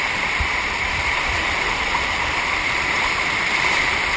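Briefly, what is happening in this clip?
Rushing water of a muddy river running high in flood, heard from a kayak on it.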